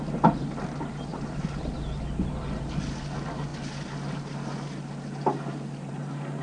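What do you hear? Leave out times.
Wind gusting on the microphone over a steady low hum, with a few sharp knocks and clicks of deck gear and mooring lines as a sailboat is made fast to a finger pontoon.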